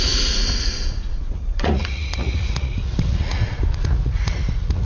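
Tense film underscore: a low steady pulse with faint regular ticks, about three a second, and a brief rush of noise near the end.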